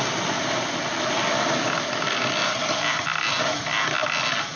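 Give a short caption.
Wooden hand-cranked drum carder being turned.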